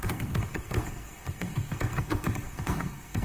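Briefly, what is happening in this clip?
Typing on a computer keyboard: a quick, irregular run of key clicks as a short phrase is typed.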